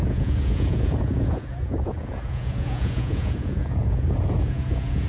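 Wind buffeting the microphone over the steady low hum of a boat's engine and the wash of sea water.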